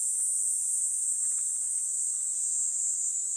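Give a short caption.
A steady, high-pitched chorus of insects shrilling, with faint scattered crackles from kindling and thin wooden boards catching fire in a small fire grill.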